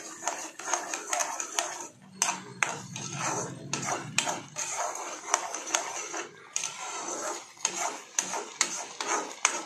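Slotted spatula stirring thick carrot halwa in a pan, scraping and knocking against the pan with frequent irregular clicks.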